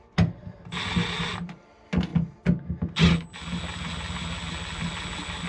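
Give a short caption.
Milwaukee cordless screwdriver backing screws out of an electrical receptacle cover plate. It runs in three spurts.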